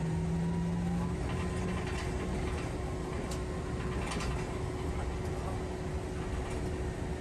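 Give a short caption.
City bus heard from inside the cabin while driving.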